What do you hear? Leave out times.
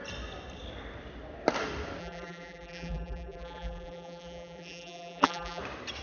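Badminton racket strikes on a shuttlecock during a rally in a large hall.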